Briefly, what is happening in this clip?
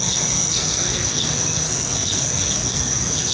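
Outdoor ambience.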